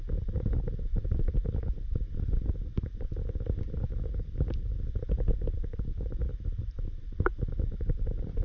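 Muffled underwater sound picked up by a camera in a waterproof housing: a steady low rumble of moving water with many small clicks and crackles throughout, and two sharper clicks in the last two seconds.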